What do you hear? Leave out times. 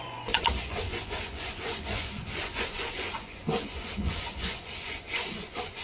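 Handheld corded vacuum cleaner running.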